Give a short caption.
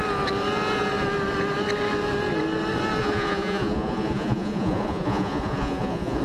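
Sport motorcycle engines revving up and down and accelerating along a street, heard in several short clips spliced one after another.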